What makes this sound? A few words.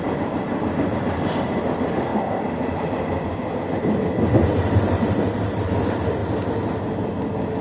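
train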